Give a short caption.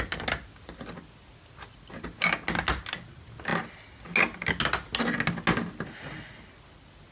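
Plastic LEGO Duplo bricks clicking and knocking as they are picked up, set down on a tabletop and pressed together, in irregular clusters with short pauses.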